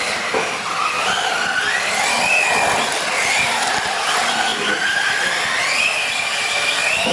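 Radio-controlled UTV trucks racing on a concrete floor: their motors whine, the pitch rising and falling as the throttle changes, over a steady hiss and scrub of small tyres.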